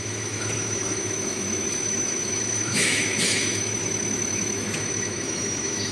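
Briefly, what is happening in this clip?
Automatic flatbread production line running: a steady motor and conveyor hum with a thin, constant high-pitched whine.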